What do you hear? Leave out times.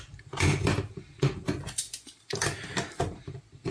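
Old-style hand-held lever tin opener cutting around the rim of a steel can lid, giving a string of irregular metallic clicks and crunches.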